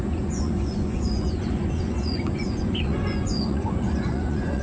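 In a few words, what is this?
birds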